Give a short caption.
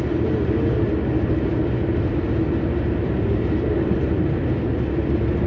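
Steady road and engine noise of a car driving at highway speed, heard from inside the cabin: a continuous low rumble with a constant hum.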